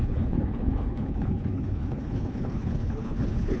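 Two-stroke 40 hp Yamaha Enduro outboard motor running steadily on a small boat under way, with wind buffeting the microphone.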